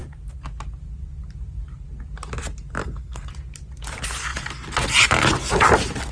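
The paper page of a large hardcover picture book being handled and turned, a rustle with crinkling that is loudest about five to six seconds in, after a few faint clicks.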